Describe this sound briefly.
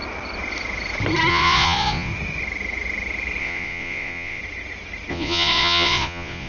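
Livestock bleating.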